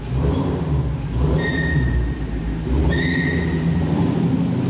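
Car engine revving and accelerating as the black coupe drives off, its pitch rising and falling, with two short high squeals about a second and a half apart.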